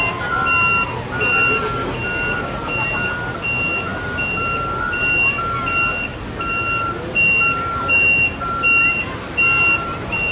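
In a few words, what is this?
backup alarm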